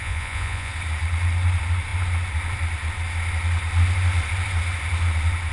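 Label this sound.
wind noise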